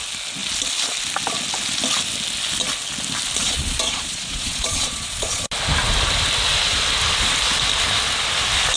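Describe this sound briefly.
Onions, chillies and spices sizzling in hot oil in an aluminium kadai, stirred with a spatula that clicks and scrapes against the pan.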